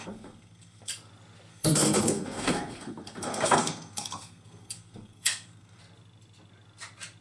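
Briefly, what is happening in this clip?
Grips or spanner clicking and scraping on the plastic backnut under a toilet cistern's flush valve as it is worked loose, with knocks from the cistern being handled. The sounds come in irregular bursts, busiest in two spells, with quieter gaps between.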